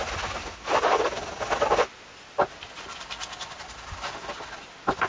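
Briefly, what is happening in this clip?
A small wooden block rubbing back and forth across a sheet of wood veneer, with the thin sheet rustling as it is handled.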